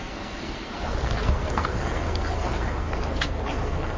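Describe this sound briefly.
Water rushing along the hulls of a catamaran under way, a steady wash of noise.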